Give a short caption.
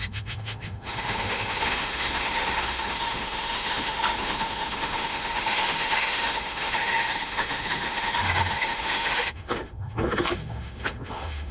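Hand file rasping on the cast-iron body of an old Record vice, with a few short pauses.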